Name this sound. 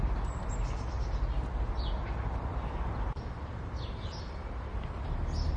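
bird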